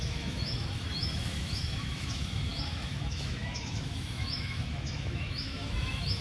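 Outdoor ambience: a steady low rumble of background noise, over which a short high chirp repeats evenly about twice a second.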